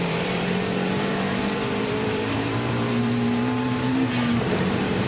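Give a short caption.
Turbocharged Toyota MR2 AW11's four-cylinder engine, heard from inside the cabin, pulling hard under full throttle.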